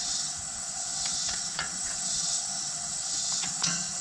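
Steady high-pitched chorus of insects, with a faint click partway through and one sharp click near the end as a bottom bracket tool is seated on the splines of a disc-rotor lock ring.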